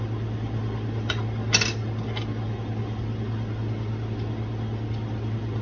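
Three short clinks of a spoon against a cooking pot, the loudest a little under two seconds in, over a steady low hum.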